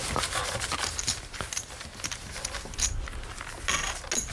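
Poker chips clicking as players handle them at the table: a scatter of short, sharp clicks at irregular times, the loudest two close together near the end.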